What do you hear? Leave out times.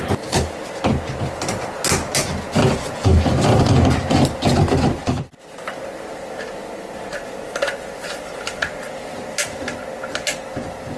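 Irregular clicks and knocks of plastic parts as a bathtub's plastic waste trap is handled, fitted and screwed together by hand.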